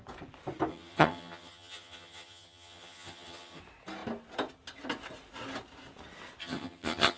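Metal stovepipe sections knocking, clinking and scraping as they are handled and pushed onto a small cast-iron wood stove's flexible pipe elbow: scattered knocks, a few with a short metallic ring, heaviest about a second in and near the end.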